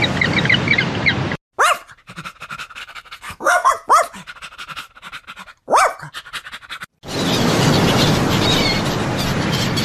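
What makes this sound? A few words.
dog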